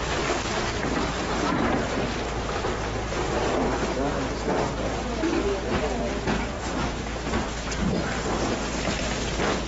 berlin, maybachufer: wochenmarkt - the city, the country & me: market day
a walk around the market, cold and snowy winter evening, market is finished, marketeers dismantle their market stalls
the city, the country & me: december 17, 2010